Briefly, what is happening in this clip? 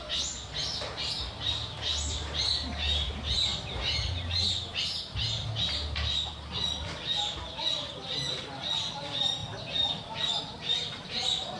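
Animal chirping.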